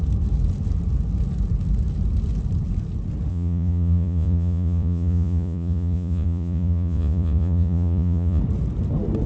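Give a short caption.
Steady low rumble of a car driving on a wet road, heard inside the cabin.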